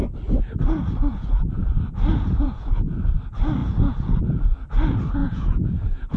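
A runner's heavy, rhythmic breathing during a steady endurance run, panting hard in and out without a break.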